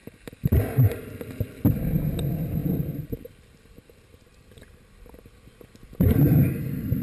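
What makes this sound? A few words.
underwater water noise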